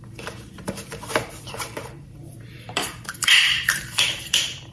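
Plastic skincare bottles clicking and tapping as they are handled and set down on a countertop, with a cluster of sharper clicks about three and a half seconds in as a bottle's plastic cap is handled.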